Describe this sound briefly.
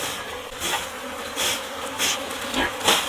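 Honey bees buzzing steadily around a hollow-log hive as honeycomb is pulled out of it.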